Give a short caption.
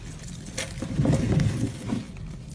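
Utility knife blade cutting through a scored bar of dry soap. Small soap cubes crackle and crunch off it as it goes, in a series of short scraping strokes with brief pauses between them.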